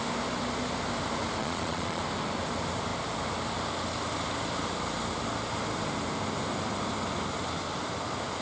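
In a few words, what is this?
boat engine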